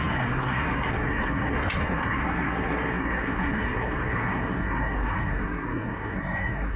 Soundscapes > Urban
Car driving, car say hello in portuguese and close windows.